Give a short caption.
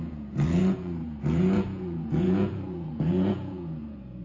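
Gravely JSV3000 side-by-side's diesel engine, run bare on the bench through a tall upright exhaust stack, being revved by hand in quick repeated throttle blips.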